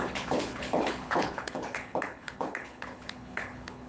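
A small audience clapping, the claps dense at first and then thinning out and dying away.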